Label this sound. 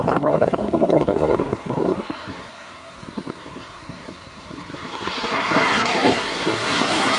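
jet airliner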